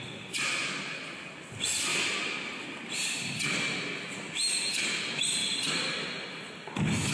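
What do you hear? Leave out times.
Two Taekwon-Do students performing patterns.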